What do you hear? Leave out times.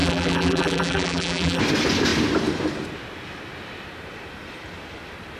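Freight cars (hoppers, gondolas and tank cars) rolling past close by: steel wheels clicking over rail joints under a steady rumble, with a few short high wheel squeals.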